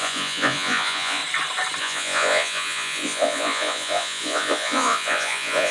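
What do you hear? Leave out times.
Bathroom faucet running into a sink while someone rinses out his mouth under it.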